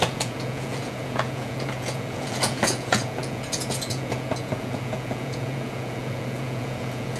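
Light scattered clicks and taps from a plastic measuring spoon scooping and patting flour from a paper bag, over a steady low hum.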